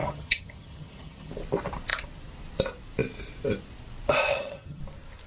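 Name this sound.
drink pouring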